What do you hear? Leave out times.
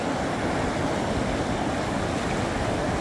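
Shallow river rapids rushing steadily over stones.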